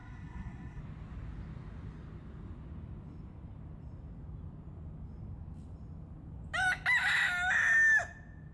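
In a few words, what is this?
rooster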